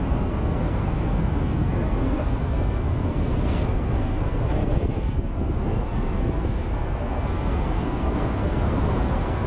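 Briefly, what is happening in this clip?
Steady wind rush buffeting the microphone, with road and tyre noise, from an electric motorcycle riding at road speed. No engine note is heard.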